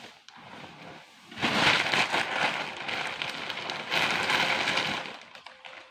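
Plastic poly mailer bag crinkling and rustling loudly as it is handled and opened, for about four seconds, then fading as a garment is pulled out of it.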